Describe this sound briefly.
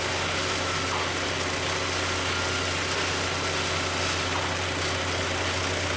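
Belt conveyor system running steadily: an even mechanical drone with a constant low hum from the drive motors.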